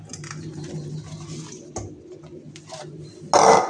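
Fried aubergine pieces tipped from a metal bowl into an aluminium pan of rigatoni and stirred in with a wooden spoon: faint scrapes and soft taps, then a loud, short clatter of metal kitchenware with a brief ring about three seconds in.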